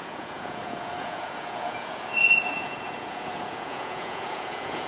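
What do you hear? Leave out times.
Modern low-floor tram running on street track, its wheels squealing steadily as it rounds a curve.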